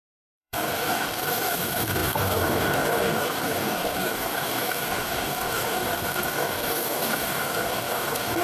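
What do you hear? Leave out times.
Underwater sound picked up by a diver's camera.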